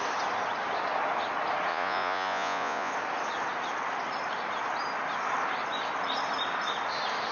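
Small birds chirping again and again in short high notes over a steady outdoor background noise.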